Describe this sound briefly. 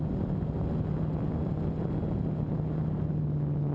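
Phantom quadcopter's electric motors and propellers humming steadily in flight, recorded by the action camera mounted on the drone.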